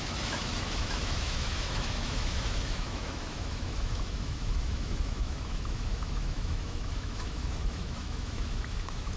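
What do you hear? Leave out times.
Steady rain falling on a wet, flooded concrete road, a continuous hiss with scattered drop ticks, under a low wind rumble on the microphone.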